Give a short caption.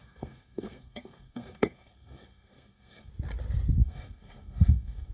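Wooden spoon stirring leafy greens in a metal saucepan, with scattered light knocks and clicks against the pot.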